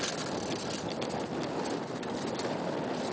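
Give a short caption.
Mountain bike rolling fast down a rough gravel and stone trail: a steady rush of tyre noise and wind on the microphone, with occasional knocks as the bike jolts over stones.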